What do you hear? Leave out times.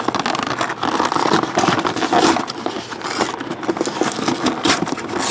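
Cardboard of a trading-card box lid being torn and peeled apart by hand: a continuous run of crackling rips and scrapes with many sharp clicks.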